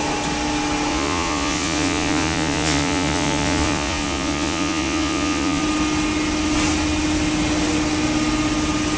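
Horizontal waste paper baler running with a steady mechanical hum and a level tone. There is a faint knock about two and a half seconds in, and near the end the tone stops with a louder knock.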